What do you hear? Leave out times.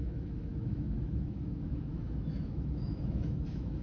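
Inside an NJ Transit Comet V passenger coach at speed: a steady low rumble of the wheels running on the rails, with light clicks and brief faint squeaks from the wheels and car body.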